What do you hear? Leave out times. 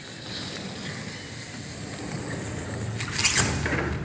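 uPVC sliding door shutter rolling along its track.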